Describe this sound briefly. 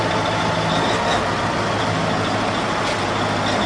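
Caterpillar wheel loader's diesel engine running under load as it pushes a huge stone block onto a flatbed trailer, with a steady high whine throughout.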